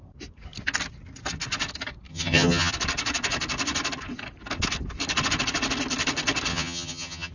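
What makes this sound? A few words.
ratchet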